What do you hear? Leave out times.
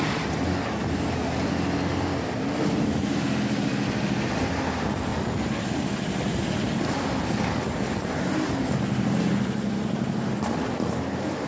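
Freightliner FLD truck's Cummins N14 inline-six diesel, heard from inside the cab, pulling through the gears: the engine pitch climbs and drops back again and again as it is shifted.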